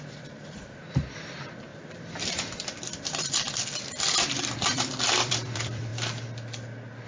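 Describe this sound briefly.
The foil wrapper of a 2019 Topps Holiday baseball card pack being torn open and crinkled by hand.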